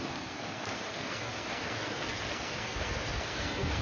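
Steady heavy rain falling outside, an even hiss, with a low rumble coming in near the end.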